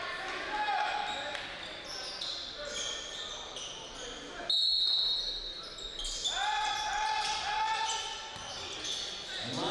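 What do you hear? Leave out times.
Basketball game sound in a large gym: a ball bouncing on the court and short knocks from play, with indistinct voices of players and spectators throughout.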